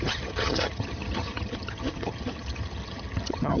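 Slurping udon noodles: two short, airy slurps within the first second.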